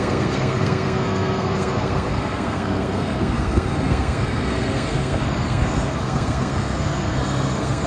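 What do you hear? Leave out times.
A John Deere 9570 combine running steadily while parked, a broad even machine noise with a few steady whining tones over it.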